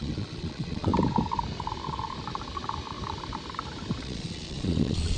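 Liquid glugging out of a glass bottle as it is poured into the hole of a drilled coconut, over a low rumble of wind and boat noise.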